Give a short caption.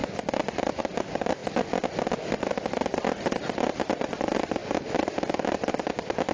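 Fireworks batteries firing in quick succession: a dense, unbroken run of bangs and crackling from aerial bursts.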